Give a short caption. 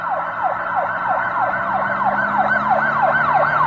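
Emergency-vehicle siren in a fast yelp.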